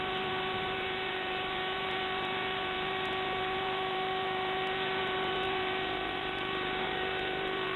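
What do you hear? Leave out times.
A steady droning tone with overtones from the horror film's soundtrack.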